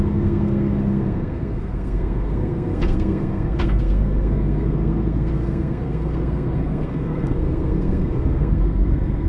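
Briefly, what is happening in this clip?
Mercedes-Benz O550 Integro bus's diesel engine running under way, a steady low drone.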